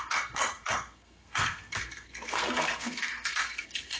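A fork beating an egg in a small ceramic bowl, clicking sharply against the bowl in quick, irregular strokes with a short pause about a second in.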